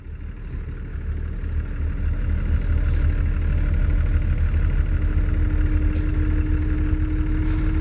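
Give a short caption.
The six-cylinder diesel engine of a 1968 Unimog 406 running steadily, heard from inside its cab.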